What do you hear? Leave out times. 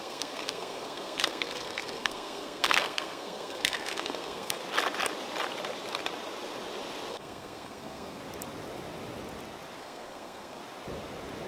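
River snails boiling in water in a clay pot over a wood fire: a steady bubbling, rushing hiss.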